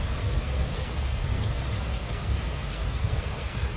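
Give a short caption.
Moderate rain falling steadily, with fine pattering of close drops over a low rumble.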